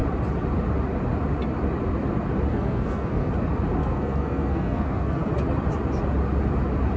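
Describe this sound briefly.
Steady low cabin noise of an airliner in flight, with faint light clinks of knife and fork on a plate now and then.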